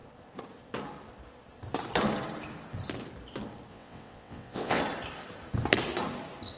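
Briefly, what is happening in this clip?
Squash rally.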